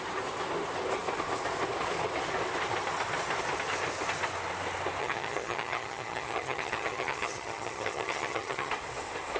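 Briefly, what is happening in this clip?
Steam train hauled by C57 180, a two-cylinder Pacific steam locomotive: the coaches roll past close with wheels clattering over rail joints.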